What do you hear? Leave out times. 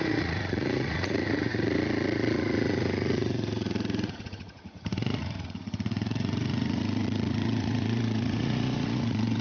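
Yamaha BW200 big-wheel dirt bike's 200cc single-cylinder engine running and being revved, its pitch rising and falling.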